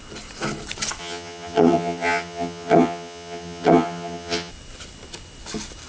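Glue stick rubbing on construction paper laid on a wooden table, with three sharp knocks about a second apart.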